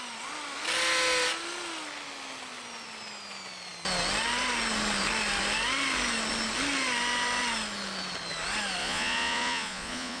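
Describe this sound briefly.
About six hammer taps driving a wooden peg into a desk-frame joint.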